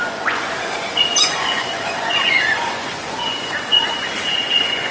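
Wild birds calling: thin, high whistled notes held for a second or more, mixed with short chirps and falling slurs. A single sharp click comes about a second in.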